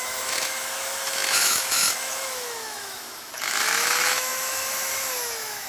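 Electric drill pre-drilling holes through an aluminum mull clip into masonry. The drill runs twice: its whine holds steady, winds down a little past two seconds in, winds up again, and winds down near the end. Short bursts of grinding come in as the bit bites.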